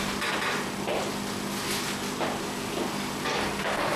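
Refrigerator door being opened and shut, with a few faint clicks and knocks as the bag is put inside, the loudest knock near the end, over a low steady hum.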